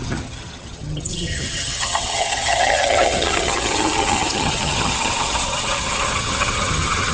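Freshly opened cola fizzing with a faint, steady hiss that comes in about a second in.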